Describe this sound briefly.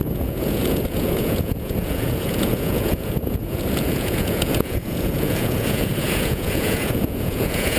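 Wind rushing steadily over the microphone of a helmet-mounted camera while skiing downhill, with the skis sliding over snow beneath it.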